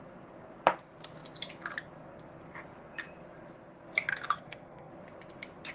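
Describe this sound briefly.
Eggs cracked into a glass mixing bowl: sharp taps of shell against the bowl.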